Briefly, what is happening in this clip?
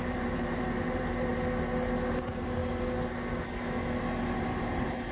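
Refrigerant recovery machine running with a steady hum, pulling refrigerant out of the chiller.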